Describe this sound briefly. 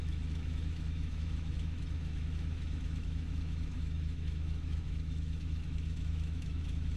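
Cessna 210's six-cylinder piston engine and propeller idling steadily with the aircraft stationary before takeoff, heard from inside the cabin: a low, even drone that does not change.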